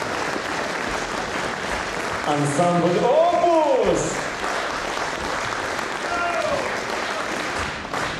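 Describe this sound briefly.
Audience applauding after a piece.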